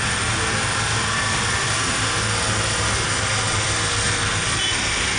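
Steady low drone of a moving vehicle's engine and road noise, heard from inside the vehicle.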